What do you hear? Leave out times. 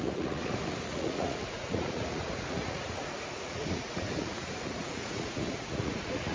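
Steady rushing noise of fire hoses spraying water onto a large fire, with uneven louder surges.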